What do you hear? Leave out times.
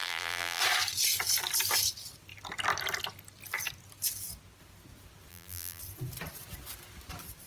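Chainmail being scrubbed by hand in a basin of soapy water.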